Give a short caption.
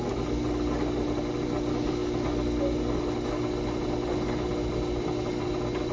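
Electric potter's wheel running steadily with a motor hum.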